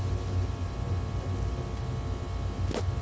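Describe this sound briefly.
Low steady hum inside a parked truck cab with the engine shut off.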